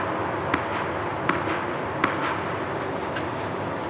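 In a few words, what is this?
tennis ball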